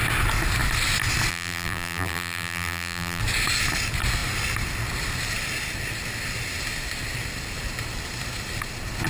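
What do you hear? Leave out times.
Skis sliding and turning on packed snow: a steady hiss with scattered small ticks and scrapes, over a low rumble of wind on the microphone.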